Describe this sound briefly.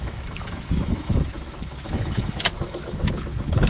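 Wind buffeting the microphone on a small boat at sea, with a few sharp clicks of fishing tackle being handled.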